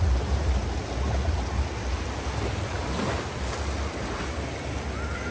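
Rushing, churning water of a river-rapids ride channel, heard from aboard a raft, with wind buffeting the microphone in a low rumble. It breaks off suddenly shortly before the end.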